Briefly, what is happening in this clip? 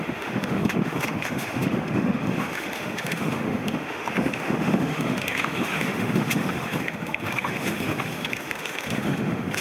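Leather sneakers stepping and sloshing through shallow seawater over rock.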